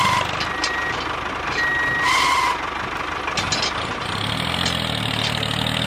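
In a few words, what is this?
engine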